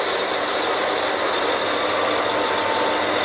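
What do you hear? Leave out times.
Oil drilling rig machinery running steadily with drilling under way, a constant mechanical drone with a few steady whining tones.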